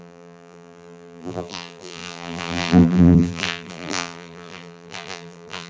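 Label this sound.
plastic chair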